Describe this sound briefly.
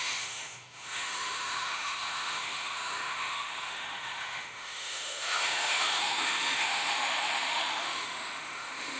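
Water jet from a Proffix 12 V DC portable pressure washer spraying onto wet concrete and a car's wheel and wheel arch, a steady hiss of spray.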